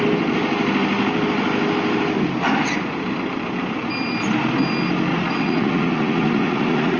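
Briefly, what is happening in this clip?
Heavy-equipment diesel engines running steadily.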